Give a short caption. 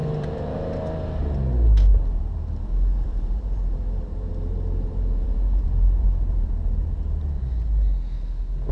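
BMW E46 M3's inline-six, fitted with aftermarket headers and a Corsa exhaust, heard from inside the cabin while driving. Its pitch rises and falls several times as it pulls through the gears and eases off.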